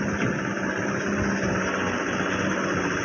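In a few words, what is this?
dump truck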